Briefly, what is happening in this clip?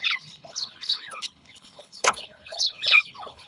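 Grey francolin chicks calling in a rapid run of short chirps and peeps that rise and fall in pitch while they spar with one another.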